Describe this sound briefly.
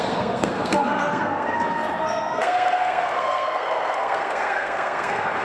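Basketball being dribbled on a hardwood gym floor, repeated bounces ringing in a large, echoing gym, over steady voices from players and spectators.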